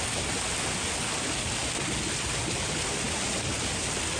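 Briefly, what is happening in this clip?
Steady rush of running water, like a small stream or cascade splashing, holding even throughout.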